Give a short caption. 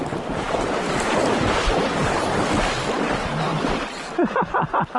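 Water splashing and rushing around a wader hurrying through the river shallows while fighting a hooked sockeye salmon.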